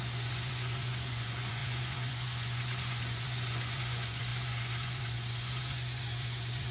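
N scale passenger train running past: a steady low hum with an even hiss over it as the cars roll along the track.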